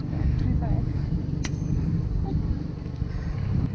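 Outboard motor idling in neutral, a low steady hum, with a single sharp click a little under two seconds in.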